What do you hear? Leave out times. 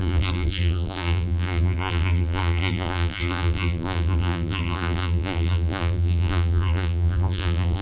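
Close-miked chewing and biting as a man eats rice, corned beef and fried dried fish (tuyo) with his fingers. Many small wet clicks and smacks come at an irregular pace over a low steady hum.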